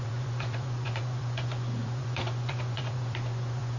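Typing on a computer keyboard: about a dozen light, irregularly spaced key clicks as a number is entered, the sharpest a little past the middle, over a steady low hum.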